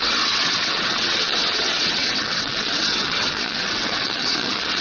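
Mutton, yogurt and spice masala sizzling steadily in hot oil in a nonstick wok as it is stirred with a spatula over a medium flame. This is the bhuna stage, frying the masala down.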